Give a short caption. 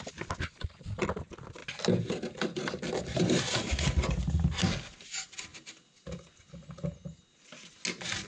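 Hands working on plastic condensate pipe and its fittings against a wall: irregular clicks, knocks and scrapes.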